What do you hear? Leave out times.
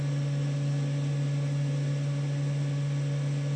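Closed-loop stepper motors driving the CNC router's gantry along the Y axis on its ball screws, giving a steady, even-pitched hum.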